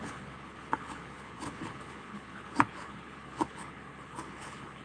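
Kitchen knife knocking on a cutting board while slicing a tomato: about six short, sharp knocks at uneven intervals, the loudest a little past the middle.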